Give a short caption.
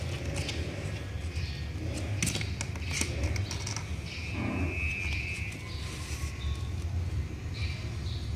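Kittens' claws scratching and scrabbling on a cardboard box as they climb its walls, in many short scrapes and clicks. Brief high chirps come now and then.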